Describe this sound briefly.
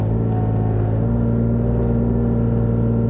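Kubota KX018 mini excavator's three-cylinder diesel engine running steadily while the bucket digs.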